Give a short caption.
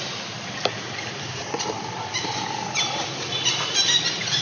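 Outdoor ambience with bird calls.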